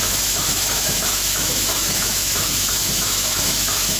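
Goat milking machine running in the parlour: a steady vacuum hiss and low hum, with a stream of irregular clicks several times a second.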